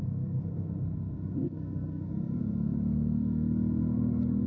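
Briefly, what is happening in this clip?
Yamaha NMAX 155 scooter's single-cylinder engine running through an aftermarket DS4 Daeng Sai4 muffler while riding.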